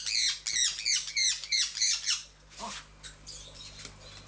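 Conure giving a quick run of about eight harsh squawks, each sweeping down in pitch, over the first two and a half seconds, then only fainter sounds.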